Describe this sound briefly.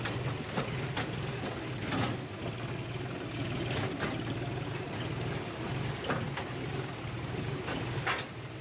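A John Deere tractor's diesel engine running under load as it hauls a loaded trailer through a rocky riverbed, with frequent knocks and rattles.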